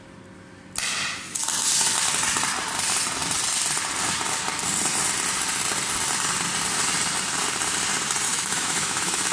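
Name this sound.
metalworking tool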